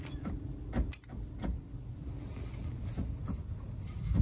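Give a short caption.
The front hub and suspension of a 1994 Mazda Miata being pulled and swung out by hand: scattered knocks and short metallic clinks.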